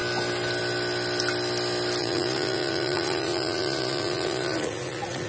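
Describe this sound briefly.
Brasilia Mini Classic espresso machine's pump humming steadily while espresso shots brew.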